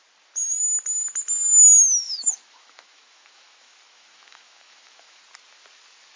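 Hazel grouse decoy whistle sounding the hazel grouse's call: a very high, thin whistle held for about two seconds with a few brief breaks, ending in a falling glide. It is blown to lure a hazel grouse.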